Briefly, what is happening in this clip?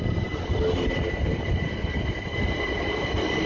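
Two Class 376 Electrostar electric multiple units pulling away, their traction motors whining and rising in pitch as the train accelerates, over a steady high tone and irregular low knocking from underneath.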